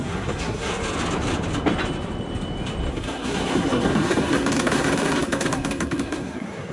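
Steel wheels of a freight train's last car rolling over the rails at a grade crossing, with a few sharp clicks over the rail joints. The rumble eases off near the end as the car clears the crossing.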